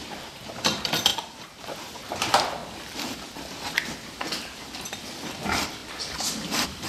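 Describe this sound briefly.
Several fattening pigs grunting and calling at irregular intervals, with a few louder, sharper cries among them.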